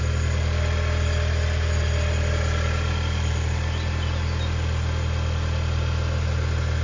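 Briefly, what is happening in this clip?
Audi 2.0 TFSI turbocharged four-cylinder petrol engine idling steadily just after a cold start, freshly rebuilt with a new camshaft and timing chain. It is running at a fast idle, which the owner puts down to the engine being cold.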